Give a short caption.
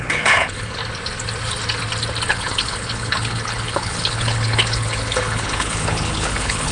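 Skewered meatballs and sausages deep-frying in a large steel pot of hot oil: a steady sizzle and bubbling full of small crackles, stirred with metal tongs.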